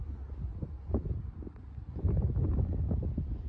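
Wind buffeting the microphone outdoors: an uneven low rumble that grows stronger about two seconds in.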